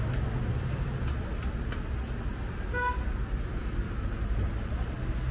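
Steady rumble of passing road traffic, with a single short car horn toot about three seconds in.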